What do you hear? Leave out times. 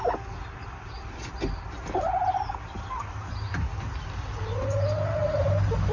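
Domestic hens calling softly while they peck at feed in a metal trough feeder, with scattered clicks from their beaks.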